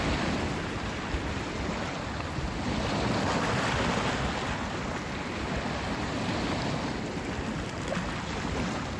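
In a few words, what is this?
ocean waves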